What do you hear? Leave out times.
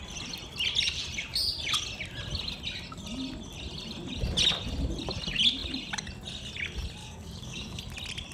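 A flock of budgerigars chirping and chattering, many short high calls overlapping.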